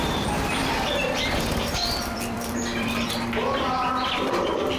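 Small cage birds, canaries and other finches, fluttering their wings as they fly about, with short high chirps scattered throughout.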